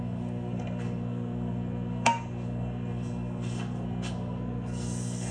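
Microwave oven running with a steady electrical hum while coconut milk is poured from a can into a metal pot. About two seconds in, the can clinks once against the pot with a brief ring. A steady hiss comes in near the end.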